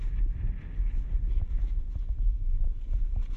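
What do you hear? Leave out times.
Wind rumbling and buffeting on the microphone during a snowboard descent, with the board hissing and scraping through powder snow.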